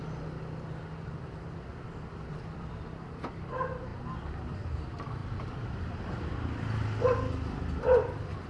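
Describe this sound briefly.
Street traffic: a steady low engine rumble.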